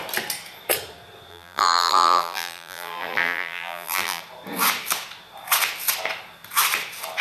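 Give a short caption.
Kitchen knife peeling, halving and slicing a crisp green apple on a cutting board: irregular crunches of the blade through the firm flesh.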